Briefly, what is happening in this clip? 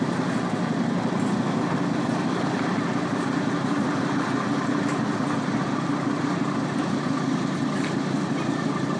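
Small car ferry's engine running in a steady drone as the ferry pulls away from the landing and heads out, its propeller churning the water.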